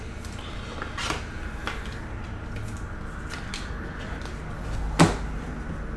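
Clear plastic card sleeves crinkling as trading cards are handled and sleeved, with scattered light clicks and taps; the loudest is a sharp click about five seconds in.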